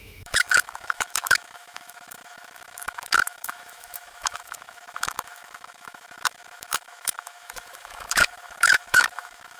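Irregular crackles and sharp clicks of adhesive tape being handled and wrapped by gloved hands around a shaver's battery cell and wires to insulate them, loudest in a cluster of snaps near the end.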